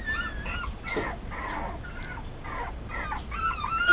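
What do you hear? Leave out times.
Mame shiba puppy whining and whimpering in quick high-pitched cries that bend up and down, in two long bouts with a short pause between them.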